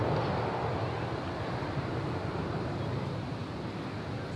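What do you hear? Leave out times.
Jet engine roar of four F-16 Fighting Falcons flying in diamond formation, a steady rushing noise that fades as the jets move away.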